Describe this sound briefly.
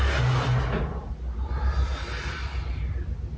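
A person breathing hard while doing squats.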